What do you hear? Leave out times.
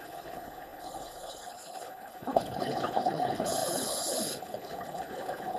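A scuba diver breathing through a regulator underwater.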